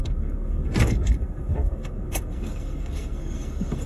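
Car idling while parked, heard from inside the cabin as a steady low rumble. A few short, sharp clicks come about a second in and again a little after two seconds.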